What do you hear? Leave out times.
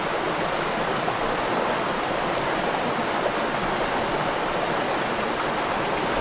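Small rocky creek running over stones, a steady rush of water.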